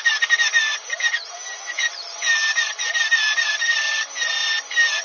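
Angle grinder grinding the steel body panel below a car's rear window: a high whine over a harsh grinding hiss, easing off briefly about one and a half seconds in, then biting again.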